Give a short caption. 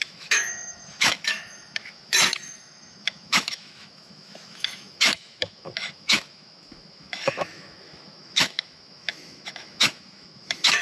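Ferrocerium rod scraped again and again with a steel striker: about twenty sharp, irregularly spaced rasps, some with a brief metallic ring, throwing sparks onto a petroleum-jelly cotton ball until it catches.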